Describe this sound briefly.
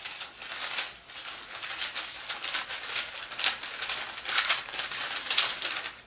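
A sheet of wrapping paper rustling as hands fold it into accordion pleats and press the creases flat, in a long series of short, uneven swishes.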